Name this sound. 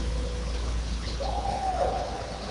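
animal call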